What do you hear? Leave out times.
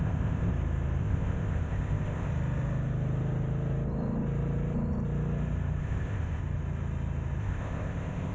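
BMW F900XR's parallel-twin engine pulling the bike along, its note stepping up and down several times with throttle and gear changes. Wind buffets the camera's built-in microphone throughout.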